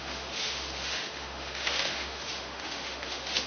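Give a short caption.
Footsteps and scattered rustles in dry leaf litter as a person moves about, with a few short crackles, over a steady low rumble.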